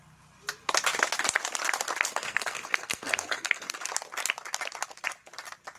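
A group of people applauding. The clapping starts about half a second in and dies away near the end.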